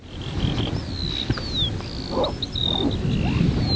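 Small birds singing in the background: a series of short, high whistles, several sliding down in pitch, over a steady low rumble.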